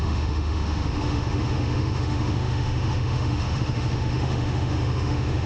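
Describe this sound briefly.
Aprilia Tuono V4 1100 RR's V4 engine running at low revs in town, its note stepping up and down with throttle and gear changes.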